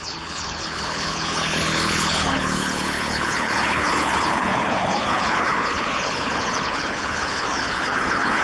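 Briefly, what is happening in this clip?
Steady vehicle engine and road noise.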